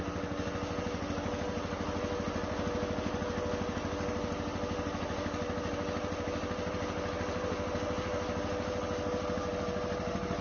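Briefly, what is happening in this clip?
15 HP Kirloskar diesel engine running steadily at a constant speed, turning a flat-belt pulley drive; a loud, even mechanical drone with no change in pace.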